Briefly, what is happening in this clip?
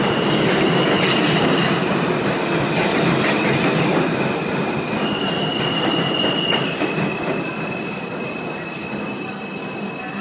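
R160 subway train entering an underground station and slowing to a stop: a loud, steady rumble and clatter of wheels on the rails.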